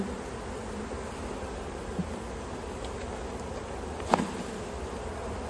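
Steady buzzing of a mass of Caucasian-Carniolan honeybees from an open hive as they are shaken off a brood frame into a tub. A single sharp knock stands out about four seconds in.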